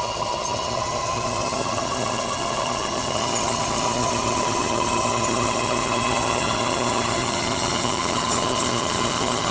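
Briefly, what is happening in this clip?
Brushed universal (washing-machine-type) motor running at high speed, belt-driving a three-phase induction motor used as a generator to charge a battery. Its whine rises gradually in pitch and loudness as it speeds up.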